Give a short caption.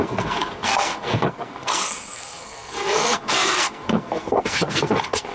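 Bench drill press running and boring into a block of wood with a loud, steady noise.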